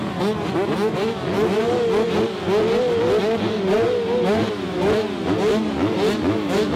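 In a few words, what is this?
motocross bike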